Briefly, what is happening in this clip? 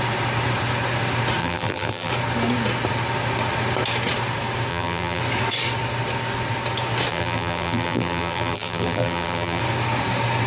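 Spatula scraping and knocking against a large metal wok as stir-fried noodles are tossed, with irregular sharp clanks scattered through, over a steady low hum.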